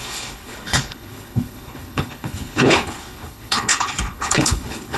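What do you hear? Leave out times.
Hand pop riveter being worked against the pressed-steel toy truck's metal bumper: a series of sharp metal clicks and snaps as rivets are set, mixed with knocks of the parts being handled on a table.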